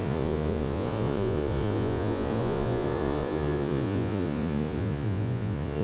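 Small single-cylinder pit bike engines running hard at high revs, heard from on board with a second bike close by. The engine note dips and picks up again about halfway through.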